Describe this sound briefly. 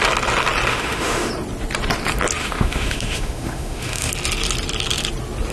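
Stiff-bristled brush scrubbing over a rubber basketball: a steady scratchy rasp.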